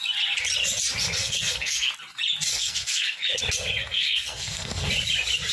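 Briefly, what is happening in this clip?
A flock of budgerigars chattering and warbling together in a dense, unbroken twitter while they feed, with low thumps now and then.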